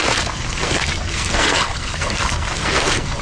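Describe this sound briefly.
Floodwater flowing and splashing, with irregular splashes over a steady low rumble.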